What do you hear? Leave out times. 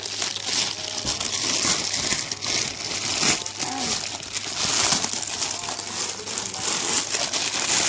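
Clear plastic packaging bag crinkling without a break as it is unwrapped from a toy excavator, full of small crackles.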